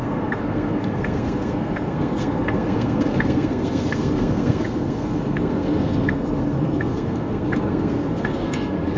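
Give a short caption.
Tesla Model X electric SUV on the move, heard from inside the cabin as steady tyre and road noise with no engine.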